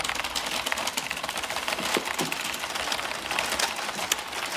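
Very fast typing on a computer keyboard: a dense, unbroken rattle of key clicks that starts abruptly.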